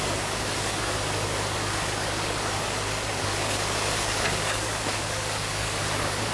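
Water rushing through a breach in a beaver dam, with the steady low hum of a New Holland mini excavator's engine underneath. A sharp knock comes right at the start and a few faint cracks come about four and a half seconds in.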